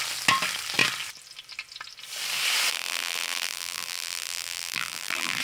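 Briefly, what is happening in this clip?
Garlic and meat sizzling in hot oil in a wok.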